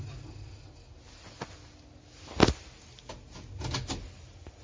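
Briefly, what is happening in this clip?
Zremb passenger lift from 1977 coming to a stop.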